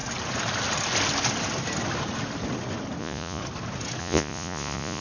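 Steady wind buffeting the microphone over water sloshing around a small fishing boat at sea, with one sharp knock about four seconds in.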